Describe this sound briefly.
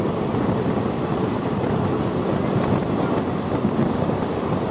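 Steady running noise and wheel clatter of an ICF passenger coach moving along the track, heard at its open doorway.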